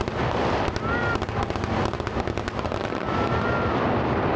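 Aerial fireworks going off: many sharp bangs and crackles in quick succession, thinning out after about three seconds.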